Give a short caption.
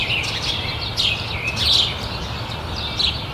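Birds chirping.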